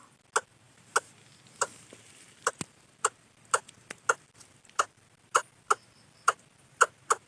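Fallen nestling bird giving short, sharp clicking calls, roughly two a second at an uneven pace.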